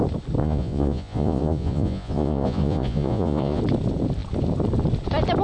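A dog scooter rolling fast over a dirt forest trail behind two running sled dogs: an uneven rumble of wheels on the ground mixed with quick paw steps. Near the end there is a short pitched call.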